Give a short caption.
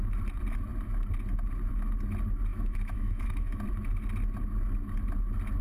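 Steady, loud low rumble of wind and road vibration on a bicycle-mounted camera while riding, mixed with the noise of car traffic in the lanes alongside.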